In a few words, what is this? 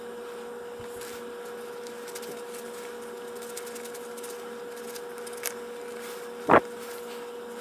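hum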